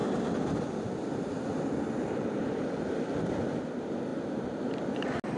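Steady rushing of wind on the microphone mixed with surf. It drops out for an instant near the end.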